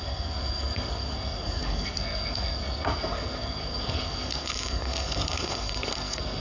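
Clear plastic bag crinkling and crackling in a run of small crisp crackles over about two seconds in the second half, after a single tap about three seconds in, over a faint steady high-pitched whine.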